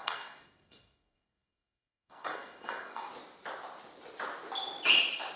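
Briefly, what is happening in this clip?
Table tennis ball clicking: a couple of sharp taps, a pause.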